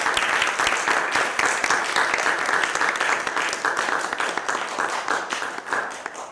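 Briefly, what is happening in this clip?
Audience applauding.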